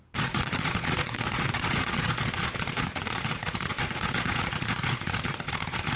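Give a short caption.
Crackling ground fountain firework spraying sparks.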